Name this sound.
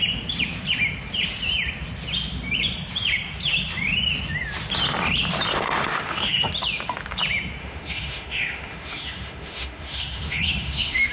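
bird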